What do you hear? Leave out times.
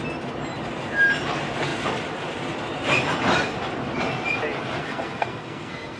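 Slow-moving loaded grain train of covered hopper cars and a BNSF C44-9W locomotive rolling past, steel wheels clicking over rail joints with a steady rumble. A few sharp clanks and brief wheel squeals come through.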